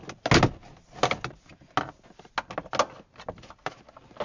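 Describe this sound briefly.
Metal hand tools clinking and rattling: a ratchet, sockets and an extension are handled in a string of sharp, irregular clicks and knocks.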